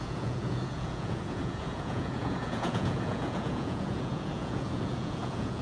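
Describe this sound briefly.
JR Freight Koki container flat cars rolling past close by: a steady heavy rumble of wheels on the rails.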